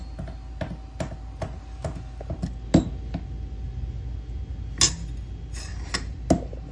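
Steel socket of a hand-operated torsion tester clicking and knocking against screw heads and the metal fixture plate as it is moved from screw to screw. The taps come irregularly, about every half second, with three sharper knocks in the second half, over a steady low hum.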